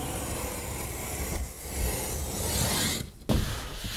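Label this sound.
utility knife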